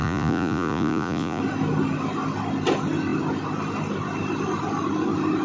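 The diesel engine of a JCB 3DX backhoe loader runs steadily under load as the machine works in deep mud. A single sharp click sounds about two and a half seconds in.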